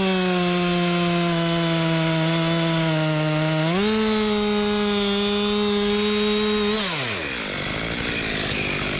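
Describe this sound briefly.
Stihl chainsaw cutting into the base of a Robinia trunk at full throttle, its engine note sagging and wavering as the chain bites into the wood. Several times it drops back to idle between cuts and revs back up into the wood.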